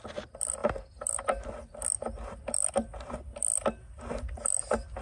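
Repeated sharp metallic clicking and clanking, a stroke roughly every half second to second, from hand work on a rusty truck engine.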